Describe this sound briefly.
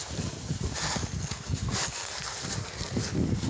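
Footsteps crunching through dry fallen leaves at an uneven pace, with low wind buffeting on the microphone.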